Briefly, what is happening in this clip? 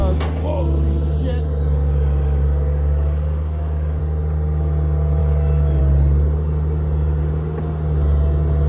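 Diesel engine of a Cat compact track loader running steadily under load as the machine drives and works its log grapple, with a few short squeals over it.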